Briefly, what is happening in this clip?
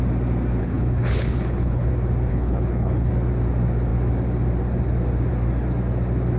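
City traffic noise: a steady low rumble of large vehicle engines.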